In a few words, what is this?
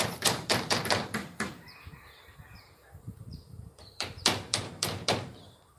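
knocking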